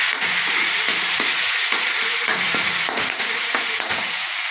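Chopped tomatoes, green chillies and garlic sizzling in hot oil in a kadhai, cooking down with salt to soften. A spatula stirs and scrapes through them, with scattered clicks on the metal pan and a sharper knock near the end.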